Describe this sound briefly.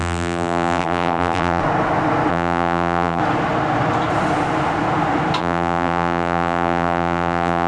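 Steady noise of a kitchen gas wok burner on high flame.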